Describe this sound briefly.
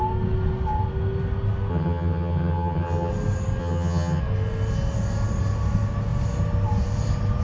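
JR West 223 series 3000-subseries electric train running, its Hitachi third-generation IGBT VVVF inverter and traction motors whining in several tones that climb slowly in pitch as it gathers speed, over a steady rumble.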